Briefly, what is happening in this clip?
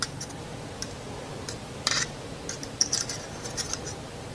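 A metal spoon scraping packed lemon zest off the teeth of a rasp-style zester into a bowl: a scattered run of faint scrapes and light metal clicks.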